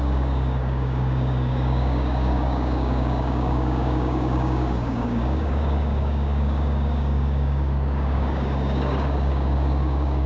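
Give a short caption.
Peterbilt 362 cabover's Caterpillar diesel engine running at a steady cruise, a loud low drone.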